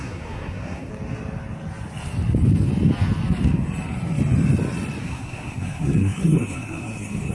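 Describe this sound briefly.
Electric motor and propeller of a Dynam Albatros radio-controlled model plane flying past.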